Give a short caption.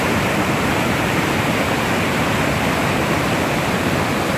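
White water of a mountain river rushing over a rocky cascade: a steady, even rush of falling and tumbling water.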